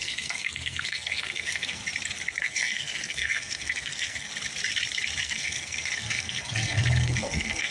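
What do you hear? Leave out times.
Steady stream of water gushing from a wall pipe and splashing onto a wet sidewalk, a continuous even splashing hiss.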